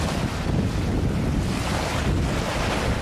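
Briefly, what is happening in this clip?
Wind buffeting the microphone: a steady low rumble with hiss that swells and fades in gusts, over the wash of water.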